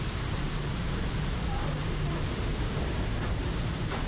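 Steady hiss of rain falling, with a low hum underneath.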